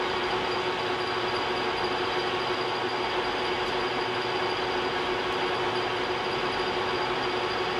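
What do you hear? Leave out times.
Metal lathe running with a steady whine from its drive and gearing while the part is bored out.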